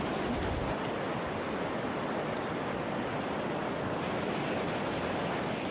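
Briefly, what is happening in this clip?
Silty glacial meltwater river rushing fast over a gravel bed, a steady, even rush of water.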